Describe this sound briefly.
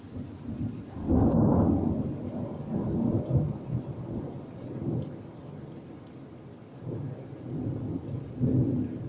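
Thunder rumbling and rolling in low waves.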